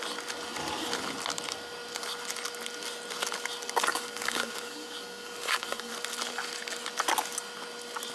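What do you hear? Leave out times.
Leather laces of a Wilson A2K baseball glove being worked with a lacing needle: scattered rustles, creaks and sharp clicks as lace is pulled through the lace holes and the leather is handled.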